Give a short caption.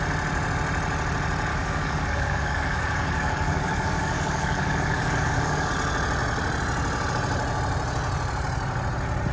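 Kubota L2900 tractor's three-cylinder diesel engine running steadily.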